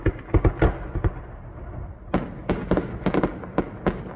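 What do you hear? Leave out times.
Fireworks display.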